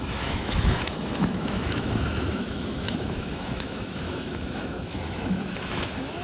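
Rubbing and rustling of clothing against the camera microphone, with wind noise, a dull thump about half a second in and a few sharp clicks.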